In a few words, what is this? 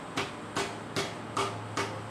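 pottery paddle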